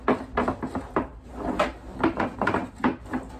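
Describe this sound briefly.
Paper towel rubbing and wiping the underside of a plastic trash can lid in quick, irregular strokes.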